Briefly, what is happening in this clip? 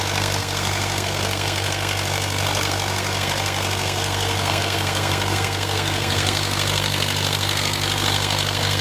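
Fishing boat's engine idling steadily, a constant low hum.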